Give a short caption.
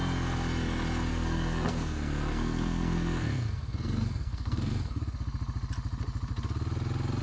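1999 Honda FourTrax 300 ATV's single-cylinder four-stroke engine running as it is driven, its pitch rising and falling again and again as the throttle is opened and closed.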